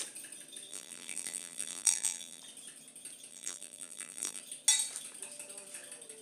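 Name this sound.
slime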